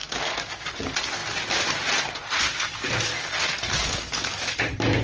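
Paper rustling and crackling as a sheet of pattern paper is handled and cut, with a louder knock about five seconds in.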